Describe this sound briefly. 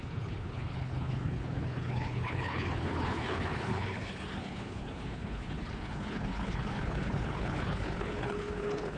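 Rolls-Royce Trent XWB turbofans of an Airbus A350 landing: a loud, steady jet roar through the final approach, touchdown and rollout.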